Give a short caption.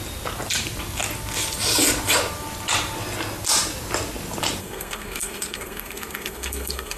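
Biting into and chewing a crispy chicken wrap: scattered soft crunches and small clicks.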